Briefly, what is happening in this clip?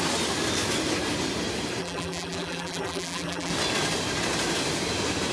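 Freight cars of a CSX coal train rolling past close by: a steady rumble with the clickety-clack of wheels over rail joints. A faint high ringing from the wheels runs underneath.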